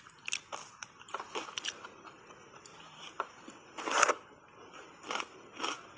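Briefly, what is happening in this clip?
Close-miked crunching and chewing of shaved ice coated in matcha powder.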